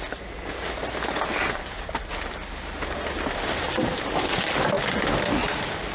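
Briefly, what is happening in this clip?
Plastic rubbish bags and loose trash in a dumpster crinkling and rustling as they are pushed and pulled about by hand.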